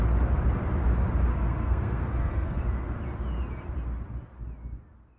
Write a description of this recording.
Eine weitere Aufnahme an der Richard Serra Installation, einige Jahre später. Der Klang eines Flugzeugs, das das Gelände überquert, das Rauschen der nahen Autobahn, einige Krähen. A second recording at the installation of Richard Serra, some years later. The sound of a plane crossing the areal and the sound of the traffic from the nearby highway, some crows flying across the platform. Projekt - Stadtklang//: Hörorte - topographic field recordings and social ambiences